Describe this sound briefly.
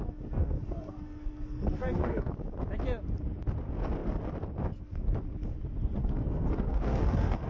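Wind buffeting the camera's microphone during a chairlift ride in a snowstorm, a dense low rumble throughout.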